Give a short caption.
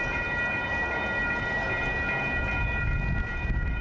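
Railroad crossing bell ringing steadily over the low rumble of two freight trains of boxcars and tank cars rolling past side by side on parallel tracks.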